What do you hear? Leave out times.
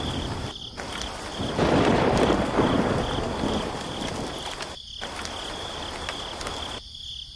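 Thunderstorm sound: two deep rolls of thunder with rain.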